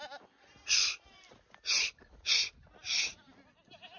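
Goats bleating faintly with a wavering call at the start and again near the end. In between come four short, loud hissing bursts.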